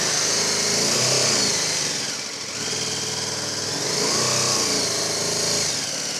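Adventure motorcycle engine running, with throttle blips that rise and fall twice.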